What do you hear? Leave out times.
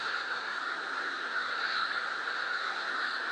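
Airflow rushing over a helmet-mounted camera during a fast speedflying descent.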